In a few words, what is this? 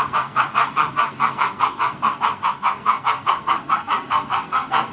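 model steam locomotive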